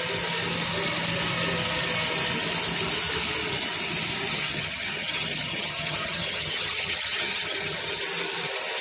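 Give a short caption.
Cylindrical grinding machine grinding a repaired hydraulic screw shaft under flood coolant: a steady hiss of coolant pouring and splashing over the work, with the machine running underneath.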